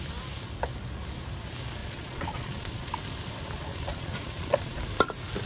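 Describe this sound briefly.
Minced pork sizzling in a large steel wok while a metal wok spatula stirs it, scraping and knocking against the pan. The sizzle is a steady hiss; the spatula knocks come scattered through.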